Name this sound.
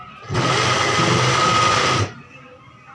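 sewing machine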